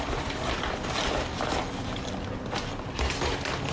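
Rustling and soft scuffs of a patterned cloth hanging travel toiletry bag being folded up in the hands, a handful of separate brushes with a soft thump about three seconds in.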